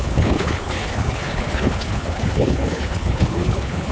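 Wind rumbling on the microphone, with a few scattered clops of horses' hooves walking on pavement.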